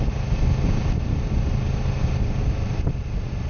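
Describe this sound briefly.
Sport motorcycle riding at steady speed on a gravel road, its engine a steady drone under wind rushing over the helmet camera's microphone.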